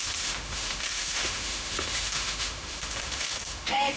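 Clear plastic bag crinkling faintly as it is handled and wiped down with an alcohol wipe in gloved hands, in short, scattered rustles.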